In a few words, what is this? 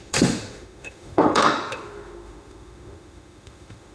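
hand tools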